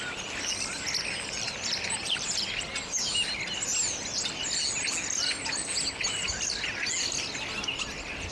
Kirchmöser Ost - starlings, woodpecker, ambience
Kirchmöser, garden ambience /w starlings, woodpecker and others
(Sony PCM D50)